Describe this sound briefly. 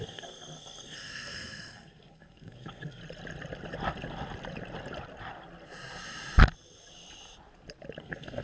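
Scuba diver breathing through a regulator underwater.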